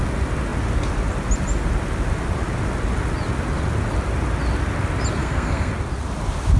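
A few faint, very short, high call notes from a chickadee, scattered through, over a low steady rumble.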